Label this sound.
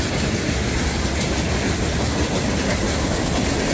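freight train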